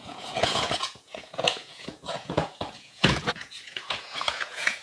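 Hands handling a cardboard perfume box, sliding the inner tray out of its sleeve and opening it: irregular light scrapes, rustles and taps, the sharpest about three seconds in.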